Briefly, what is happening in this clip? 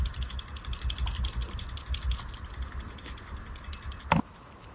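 Bamboo matcha whisk (chasen) brushing rapidly back and forth through matcha in a ceramic bowl, a quick, soft scratching as the tea is whisked until frothy.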